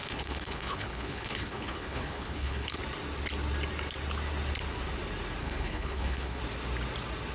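A ripple-cut potato chip being chewed with the mouth close to the microphone: irregular, crisp crunches, with a low steady rumble underneath.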